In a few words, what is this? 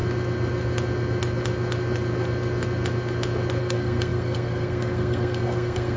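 hum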